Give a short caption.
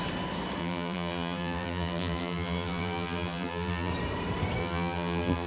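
NS VIRM double-deck electric train pulling away, its traction motors whining in several slowly rising tones as it speeds up, over a steady low hum.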